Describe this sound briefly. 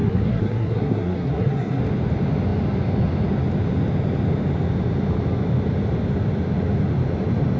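Cabin noise of an Embraer 190 airliner climbing out after takeoff: its two CF34 turbofan engines and the rushing airflow make a steady low drone with a faint thin whine above it.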